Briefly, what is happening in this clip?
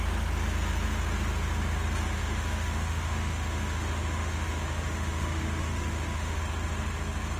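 Diesel engine of a single-drum road roller running close by, a steady low rumble that slowly fades as the roller moves away.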